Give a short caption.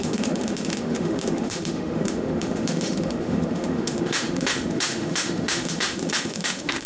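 A hand file scraping along the steel edge of a hand-forged sickle blade.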